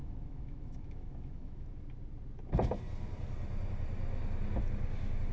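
Cabin sound of a Kia Picanto's 1.0-litre three-cylinder engine and road noise at low speed in traffic. A single sharp thump comes about two and a half seconds in, after which the engine and tyre noise grow a little louder.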